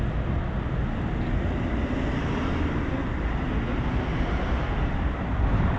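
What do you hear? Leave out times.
Road traffic on a busy city street: cars passing steadily.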